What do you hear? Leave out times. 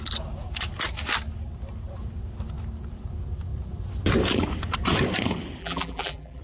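Shotgun at a dove hunt.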